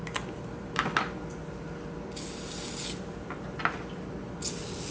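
Aerosol spray starch hissing from the can in two short bursts, the first a little over two seconds in and the second near the end, coating ribbon wound on a dowel rod. Between them come a few light clicks and knocks as the clothespin-clipped rod is handled and turned on the tray.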